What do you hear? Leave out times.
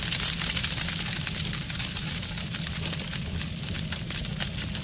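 Experimental noise track: a steady low rumble under a dense layer of hiss and fine crackling.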